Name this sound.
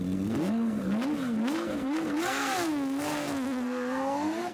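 car engine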